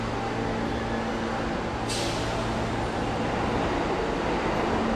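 New York City subway G train approaching through the tunnel into the station: a steady rumble that grows slowly louder. About two seconds in comes a short hiss that fades within a second.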